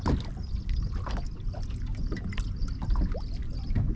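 Small waves lapping and slapping irregularly against a boat hull, over a steady low wind rumble on the microphone.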